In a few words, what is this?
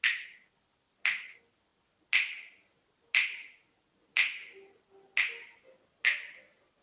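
clicks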